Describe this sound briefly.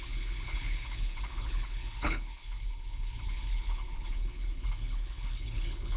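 Diesel-electric locomotive 801 running along the track, heard close from its front end.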